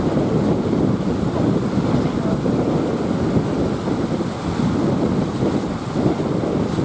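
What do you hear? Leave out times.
Big waves breaking and surging against shore rocks, with strong wind buffeting the microphone: a loud, unbroken rush of noise, heaviest in the low end.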